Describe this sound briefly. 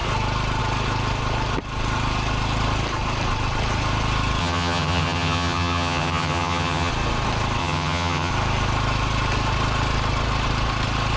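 Small single-cylinder four-stroke motorcycle engine running steadily under way.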